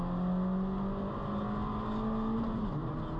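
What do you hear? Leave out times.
Peugeot 206 Rally Cup car's engine heard from inside the cabin, driven hard: the pitch climbs through each gear and drops sharply at every upshift.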